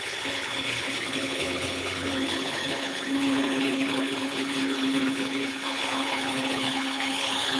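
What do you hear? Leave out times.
Electric countertop blender running steadily as it grinds a spice paste of shallots, garlic, ginger and candlenuts in water.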